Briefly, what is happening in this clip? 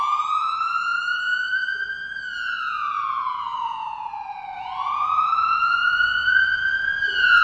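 Ambulance siren sounding a slow wail.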